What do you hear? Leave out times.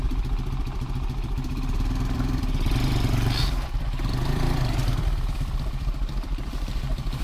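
Small engine of a homemade all-wheel-drive off-road motorcycle running at low, steady revs while crawling through thick vegetation, with rattling clatter from the machine.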